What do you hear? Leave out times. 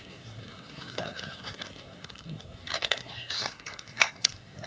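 Crisp fried namkeen pieces dropped into a glass bowl.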